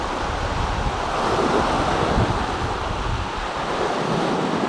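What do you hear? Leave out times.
Ocean surf washing and breaking around coastal rocks, with gusty wind buffeting the microphone.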